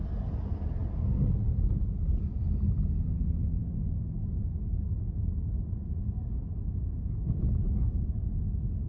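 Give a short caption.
Steady low rumble of a car's engine and tyres on the road, heard from inside the moving car's cabin, with a few swells of road noise.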